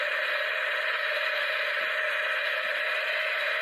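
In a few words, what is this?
static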